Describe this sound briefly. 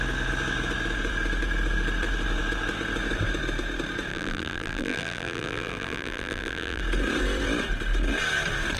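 Dirt bike engine revving up and down as the throttle is opened and closed on a rough trail.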